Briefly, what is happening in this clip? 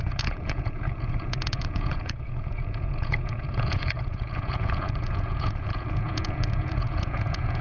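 A ride along a rough dirt track recorded on a mounted action camera: a steady low rumble of movement with frequent sharp knocks and rattles from the bumpy ground.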